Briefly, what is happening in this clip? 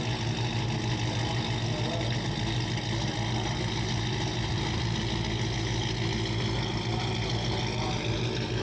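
Ram 1500 drag truck's engine running.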